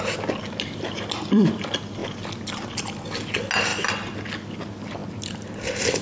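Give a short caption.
Close-up mouth sounds of chewing and biting into king crab leg meat and noodles, with scattered small crunches and wet smacks.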